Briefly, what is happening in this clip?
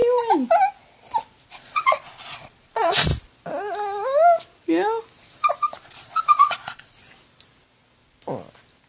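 A puppy whining: short high whimpers.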